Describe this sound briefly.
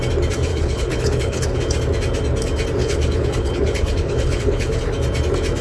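Light scratching and scattered small clicks of hand tools working on a circuit board during desoldering, over a steady low hum.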